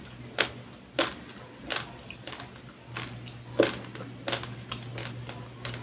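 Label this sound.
chewing raw rice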